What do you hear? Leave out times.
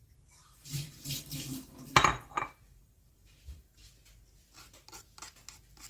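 A silicone spatula scraping thick sweet soy sauce off a bowl and a stone pestle and stirring it into ground peanuts in a stone mortar. The sound is soft scrapes and light clicks.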